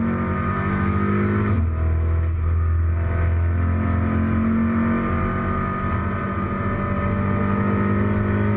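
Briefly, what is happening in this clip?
Racing touring car's engine heard from inside the cockpit at race pace.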